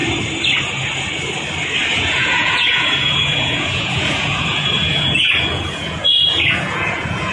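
A pair of budgerigars chattering continuously, broken by several short sharp chirps, the loudest two a little past the middle.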